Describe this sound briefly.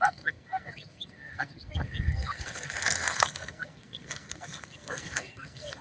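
A group of grey francolins foraging, giving many short, soft chirping calls throughout.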